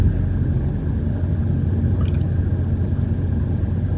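Steady low hum of an idling engine, with a faint short tick about two seconds in.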